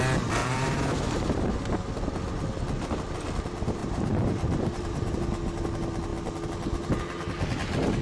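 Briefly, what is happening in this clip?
Peugeot Speedfight 2 scooter's two-stroke engine running under way, its pitch rising and falling as it speeds up and slows.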